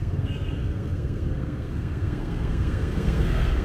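Steady low rumble of street traffic, likely motorbikes, with a brief high beep about half a second in.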